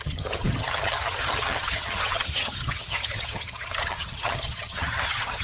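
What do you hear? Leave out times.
Water sloshing and trickling in a plastic tub as a dog soaks in it and is rubbed down by hand, with wet, soapy fur being scrubbed.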